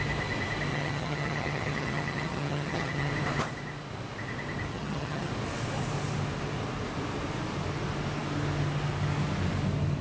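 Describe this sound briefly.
Door-closing warning on a Taipei Metro Wenhu Line platform.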